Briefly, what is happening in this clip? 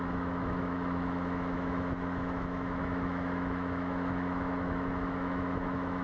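Fiat Abarth 595's 1.4-litre turbocharged four-cylinder at a steady motorway cruise, its exhaust note a constant drone that creeps slightly higher in pitch, mixed with wind noise on the number-plate-mounted microphone.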